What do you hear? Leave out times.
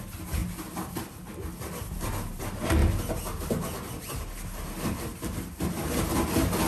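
Water running and splashing in a stainless steel kitchen sink as the sink is scrubbed and rinsed with a cloth, with a few sharp knocks.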